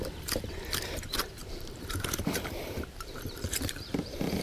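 Irregular light clicks, taps and scrapes of handling a freshly caught smallmouth bass and unhooking it over a plastic kayak deck.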